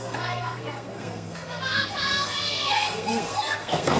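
Wrestling crowd yelling and shouting, with high children's voices prominent, getting louder in the second half.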